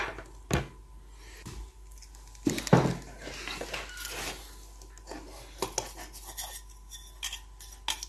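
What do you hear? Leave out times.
Metal coiled-wire soldering tip cleaner ball and its holder being handled and pressed together: scattered small clinks and rustles of the wire.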